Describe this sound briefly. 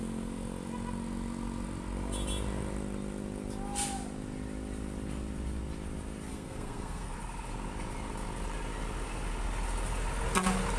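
Diesel container trucks driving past on a road. An engine hum is steady early on.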